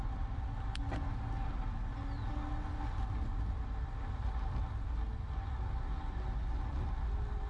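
Steady low wind noise on the microphone of a camera on a moving bicycle, with tyre noise on the concrete path and a sharp click about a second in.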